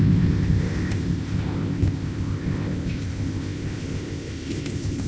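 Slow-moving passenger train giving a steady low rumble with a constant hum.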